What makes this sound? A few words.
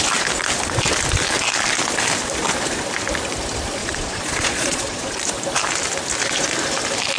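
footsteps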